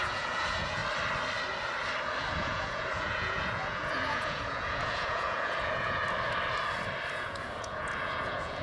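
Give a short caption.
Jet turbine of a giant-scale RC F-15 Eagle model in flight: a steady high whine whose pitch swoops down and up as the jet passes.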